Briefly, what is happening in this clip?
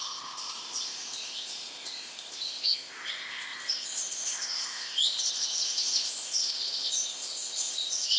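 Birdsong: several small birds chirping and trilling, with short rising calls and quick rattling trills, over a soft steady background hiss.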